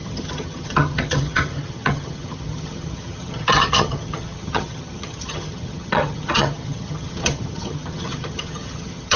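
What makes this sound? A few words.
monitor mount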